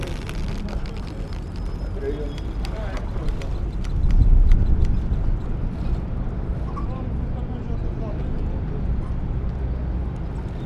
sound of a crunching rope holding a boat to the pier and of yacht hulls rubbing against each other. a catamaran arrives spewing out tourist from dolphin watching trip. the operators say thank you and good bay to the tourists.